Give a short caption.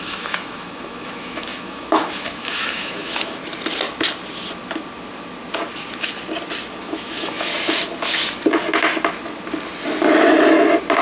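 A sheet of paper being folded by hand on a hard tabletop: rustling and rubbing as the folds are smoothed and creased, with many short sharp ticks.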